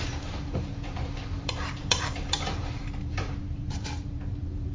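A metal spoon scraping and clinking against bowls in short, scattered taps as melted chocolate is scooped out onto cornflakes.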